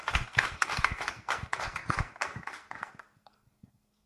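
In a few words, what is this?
audience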